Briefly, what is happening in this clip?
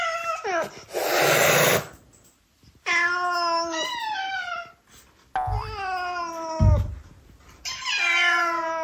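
Two domestic cats meowing back and forth in turn, about fifteen meows with short gaps between them, many of them long calls falling in pitch.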